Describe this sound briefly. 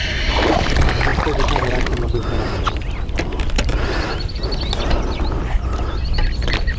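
A small largemouth bass splashing at the water's surface as it is reeled in and swung out of the water on the line.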